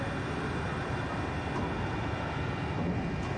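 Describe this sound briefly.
OKK HMX-6000 horizontal machining center running.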